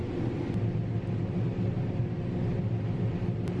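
John Deere combine harvester running, heard from inside its cab while its unloading auger unloads shelled corn into a grain cart on the go: a loud, steady low drone with a constant hum above it.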